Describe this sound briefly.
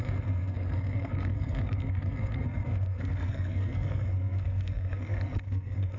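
Steady, loud low rumble of riding noise from a bicycle on wet streets, wind and road vibration picked up through a GoPro Hero 2's waterproof housing on the seat post, with car traffic mixed in.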